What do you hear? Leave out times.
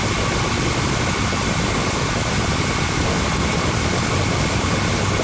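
Steady low hiss of room tone with a faint hum underneath; the hand work on the wires makes no distinct sound.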